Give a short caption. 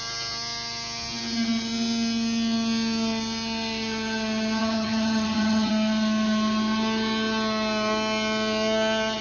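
Corded handheld rotary cut-out tool spinning up and running steadily with a high whine as it cuts through drywall.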